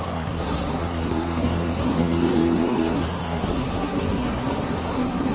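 Outdoor summer ambience: an insect trilling steadily at a high pitch, over a low steady hum that grows a little louder one and a half to two and a half seconds in.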